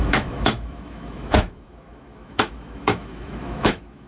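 Boat refrigerator and freezer doors with stainless-steel fronts being shut and pressed closed against newly replaced door seals: six sharp clicks and knocks, the loudest about one and a half seconds in.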